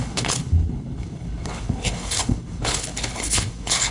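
Foil booster-pack wrapper crinkling as it comes open, then trading cards slid out and handled: short, scattered rustles and clicks, loudest at the start.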